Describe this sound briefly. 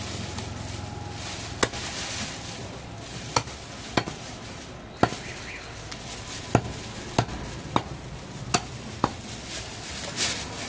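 Butcher's cleaver chopping goat meat on a wooden chopping block.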